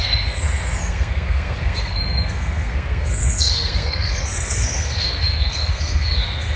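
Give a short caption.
Forest ambience: songbirds singing several short, high phrases that fall in pitch, over a steady low background rumble.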